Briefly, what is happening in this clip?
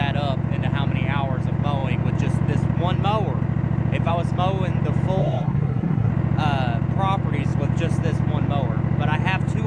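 A Cub Cadet RZL zero-turn mower's engine running steadily at full throttle.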